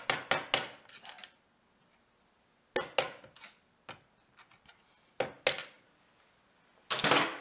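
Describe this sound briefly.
Metal tools and parts clinking and knocking during hands-on assembly of a BSA C15T motorcycle gearbox.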